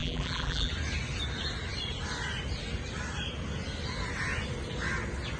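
Crows cawing again and again, over a steady hiss and low rumble.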